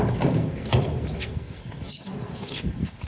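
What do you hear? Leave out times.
Skateboard wheels rolling on a ramp in waves of rumble, with scattered clacks and knocks of the board.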